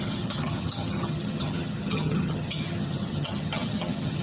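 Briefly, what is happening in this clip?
Stir-frying in a steel wok: pork and wood ear mushrooms sizzling as a spatula scrapes and taps the pan, over a steady low hum.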